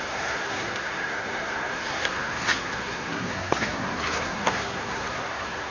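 Steady noise of a passenger train pulling away over snowy track. A few sharp clicks come in the middle, the loudest about three and a half seconds in, and a faint low hum is heard near the end.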